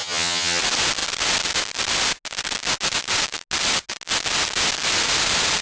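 Steady hiss of static or recording noise, cutting out briefly about two and a half and three and a half seconds in.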